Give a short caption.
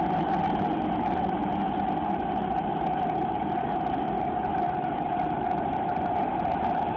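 Interior noise of a Siemens Inspiro metro car: a steady whine over a low rumble.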